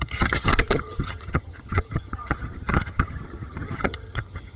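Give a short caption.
Handling noise from a handheld camera being swung about: irregular knocks, bumps and rubbing on the microphone, with brief voices mixed in.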